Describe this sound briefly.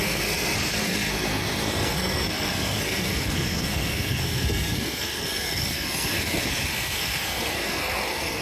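Cessna 208B Grand Caravan's single turboprop engine and propeller running as the plane taxis past: a steady high turbine whine over the propeller's drone.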